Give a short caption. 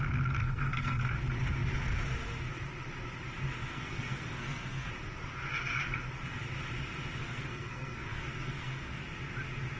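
Wind rushing over the microphone in paraglider flight.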